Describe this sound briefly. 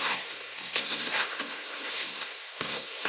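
Tomatoes, onions and green chillies frying in hot oil and ghee in a pressure cooker, sizzling steadily. A slotted metal spatula stirs through them, scraping and knocking lightly against the pot many times.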